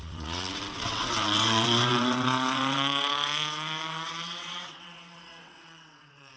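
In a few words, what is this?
race car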